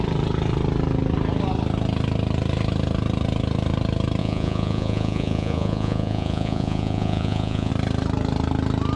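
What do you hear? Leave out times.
Boat engine running steadily, a loud constant drone, as a motorized outrigger boat tows a floating cottage over open water. Indistinct voices of people aboard can be heard under it.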